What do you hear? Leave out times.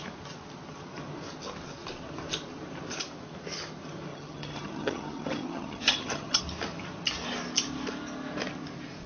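A person eating close to the microphone: chewing ramen noodles and raw-fish sashimi.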